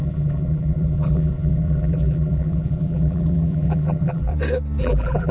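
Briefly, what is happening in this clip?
Air compressor running with a steady, irritating low hum that won't stop, heard inside a car's cabin.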